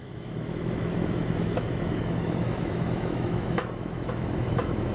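Steady rushing hiss of R-410A-style refrigerant flowing through a condensing unit's service valve as it is opened with a ratchet wrench, bringing the evacuated line set and new coil back to positive pressure; the noise builds over the first second, then holds, with a few sharp clicks of the wrench.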